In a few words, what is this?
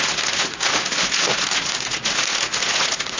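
plastic bag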